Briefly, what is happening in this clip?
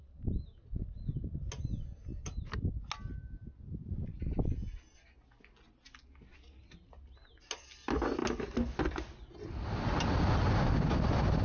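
Wind buffeting the microphone outdoors.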